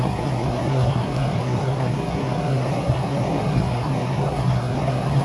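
Steady low mechanical hum and rumble of city background noise, with a constant low-pitched drone that does not change.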